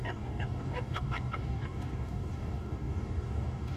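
A woman laughing in short choppy bursts for about the first second and a half, then fading out, over the steady low drone of a car's road and engine noise heard from inside the cabin.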